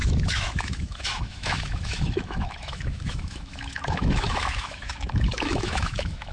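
Hands digging and scooping wet sand and mud, with irregular squelches and scrapes over a steady low rumble.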